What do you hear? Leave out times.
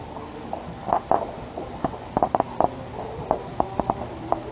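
A ridden horse walking on sand.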